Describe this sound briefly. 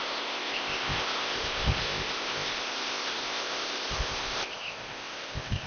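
Outdoor ambience of a grassy clearing.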